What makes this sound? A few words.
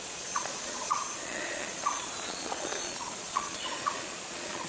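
animal calls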